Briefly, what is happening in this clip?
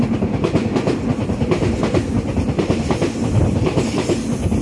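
Taiwan Railways EMU3000 electric multiple unit running through the station at speed close by. Its wheels clatter over the rail joints in a rapid, unbroken run of clacks.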